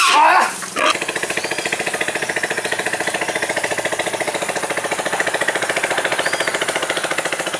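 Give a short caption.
Domestic pig squealing in several loud, wavering cries as it is hauled by a cord snare on its snout.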